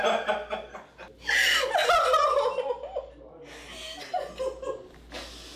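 A person laughing and exclaiming without clear words: a long falling cry about one and a half seconds in, then softer wavering vocal sounds.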